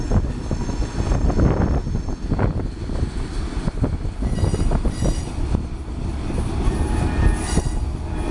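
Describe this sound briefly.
CSX freight train of tank cars and boxcars rolling past on a curve, a steady low rumble of wheels on rail joined by high-pitched wheel squeal.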